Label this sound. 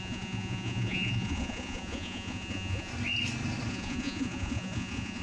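bird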